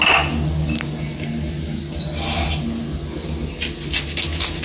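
Kitchen knife handled on a granite counter and cutting into a whole orange: a single click about a second in, then a run of quick light clicks and taps near the end. A short hiss comes about halfway, over a faint low hum.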